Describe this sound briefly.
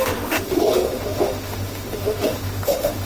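Spatula stirring thick tomato sauce in a kadhai, with scattered clicks and scrapes against the pan.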